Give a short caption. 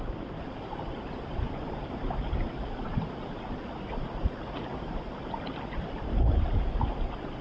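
White-tailed deer splashing through shallow pond water.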